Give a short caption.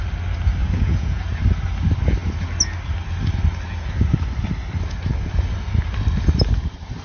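Wind buffeting the camera microphone.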